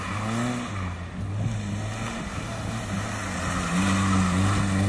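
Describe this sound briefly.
Citroën AX competition car's four-cylinder engine revving up and down repeatedly as it is driven through a tight slalom.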